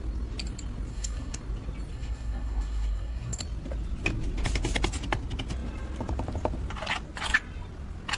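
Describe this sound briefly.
Clicks and taps of miniature kitchen utensils: a small wooden pestle pounding and grinding soaked rice in a tiny stainless steel cup, and a tiny spoon scraping the cup.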